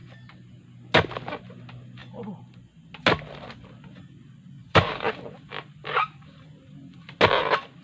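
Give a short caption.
A long-poled steel harvesting chisel stabbing and chopping into the tough frond and bunch stalks at the base of an oil palm: a string of sharp, irregular chops, some single and some in quick pairs.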